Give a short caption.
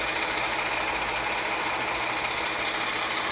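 Garbage truck engine running steadily.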